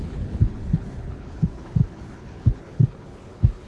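Heartbeat sound: pairs of low thumps, lub-dub, about one pair a second.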